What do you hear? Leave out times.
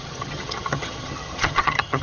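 Scattered sharp clicks and taps over a steady hiss.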